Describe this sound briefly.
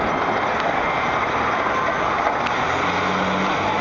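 Caterpillar D8R bulldozer's six-cylinder diesel engine working hard as the machine climbs and pushes on a salt pile, its pitch rising and falling with the load. Scattered sharp clanks come from the steel tracks.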